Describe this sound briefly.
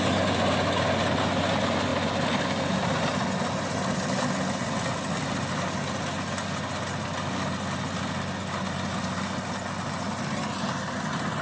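Kubota DC70 rice combine harvester's diesel engine running steadily under load as it cuts and threshes rice, a constant low hum with mechanical clatter.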